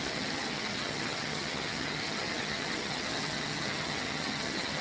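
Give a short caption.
Steady, unbroken rush of Pongour Falls, a wide waterfall spilling down many rock ledges.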